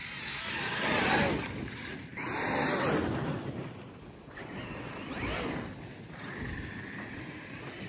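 Traxxas X-Maxx brushless electric RC monster truck driving through snow: the motor's whine rises and falls with repeated bursts of throttle, over the rushing of its tyres churning snow.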